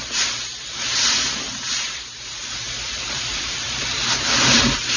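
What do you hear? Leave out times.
Wet sponges squeezed in a bucket of pine-cleaner solution: a fizzing sizzle of suds that swells and eases off several times.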